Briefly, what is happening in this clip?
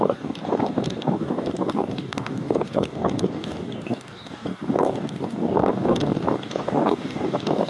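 A two-car diesel railcar running past on the track, mixed with strong gusts of wind buffeting the microphone.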